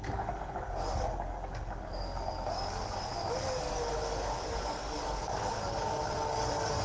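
Electric drill running under load, turning a threaded rod through a tight, oiled bore, with a wavering whine that grows stronger about two and a half seconds in.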